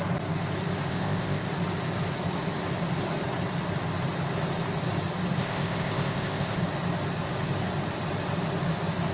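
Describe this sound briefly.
Steady low hum with a hiss over it, unchanging in level.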